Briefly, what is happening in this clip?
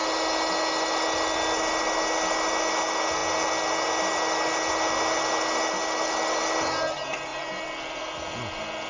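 Small electric air pump running steadily with a high, constant motor whine while it inflates an inflatable fish toy.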